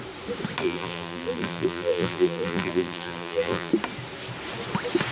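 Greater sage-grouse lek: a dense, overlapping run of short, low popping and cooing notes from strutting males. A single sharp click sounds about a second in.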